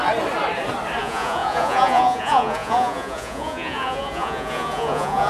Zhongzheng N. Rd., Sanchong Dist., New Taipei City - Next market
Fruits and vegetables wholesale market
Sony Hi-MD MZ-RH1 +Sony ECM-MS907